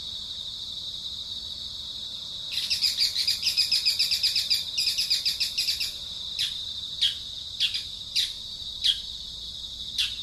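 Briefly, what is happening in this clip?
Outdoor ambience of a steady high insect drone with bird calls over it.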